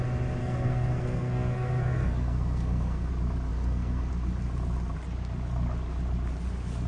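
Outboard motor on an inflatable dinghy running steadily. About two seconds in, its note drops lower and deeper as the boat slows.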